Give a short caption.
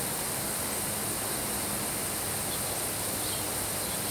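Steady summer rain shower falling on grass.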